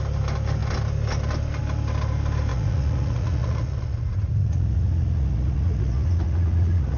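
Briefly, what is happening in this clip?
Side-by-side UTV engine running as it drives.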